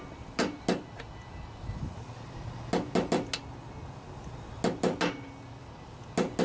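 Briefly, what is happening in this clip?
Metal hammer tapping a steel seal installer sleeve to drive a crankshaft oil seal into a Tecumseh lawnmower engine's block: about fifteen sharp metallic taps in four short bursts of quick strikes. The seal sits cockeyed in its bore and is being pounded into place.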